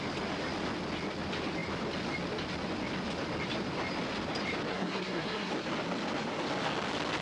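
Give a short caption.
Cab noise of US Army 2-8-0 steam locomotive No. 610 under way, a steady din of the running engine and the wheels on the rails.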